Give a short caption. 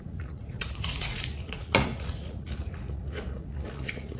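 Eating crunchy hard taco shells: chewing and biting with scattered crisp crackles.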